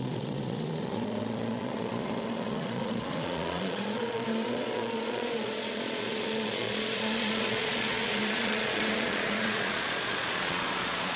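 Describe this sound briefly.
Multi-engine modified pulling tractor at full throttle on a pull.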